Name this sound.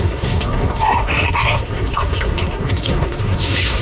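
water tap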